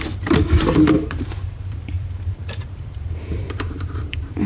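Foil-covered mesh screen lid being put back onto a glass terrarium: a quick run of clicks and knocks from the lid's frame, the loudest about a second in, then a few light ticks as it is fitted and latched.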